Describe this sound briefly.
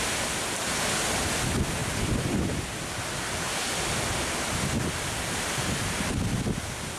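Strong, gusty storm wind blowing through garden trees and bushes, swelling and easing with each gust, with wind buffeting the microphone in uneven low rumbles.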